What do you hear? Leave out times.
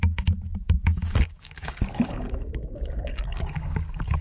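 A person jumping feet-first into deep water, heard through a waterproof action camera held on a pole.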